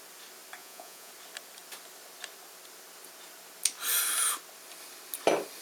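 A person drinking beer from a glass: small clicks and ticks of glass and lips, a short breathy rush about four seconds in, then a dull knock near the end, the loudest sound, as the glass is set down.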